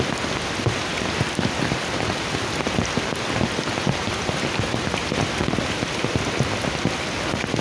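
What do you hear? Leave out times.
Heavy rain falling steadily, a dense patter of drops striking an umbrella overhead and the thick foliage around it.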